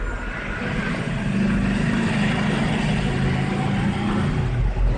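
Low engine rumble of passing road traffic, growing louder about a second in.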